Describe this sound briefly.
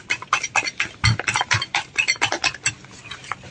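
Wire whisk beating egg and sugar in a ceramic bowl.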